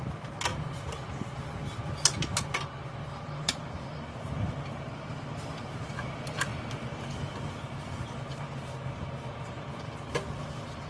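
A few sharp clicks and taps from cables and connectors being handled inside a steel desktop PC case, over a steady low hum. The loudest clicks come in a quick cluster about two seconds in.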